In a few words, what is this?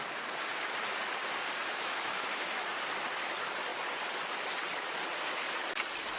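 stream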